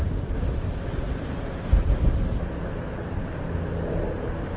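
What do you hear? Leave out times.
Steady low outdoor rumble.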